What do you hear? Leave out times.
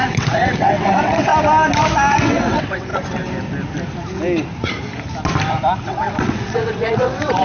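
Volleyball being played.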